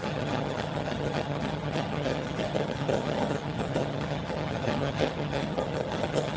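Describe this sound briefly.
Handheld power tool running steadily against wood, with irregular scraping and clicking as it works along the rough live edge of a walnut slab.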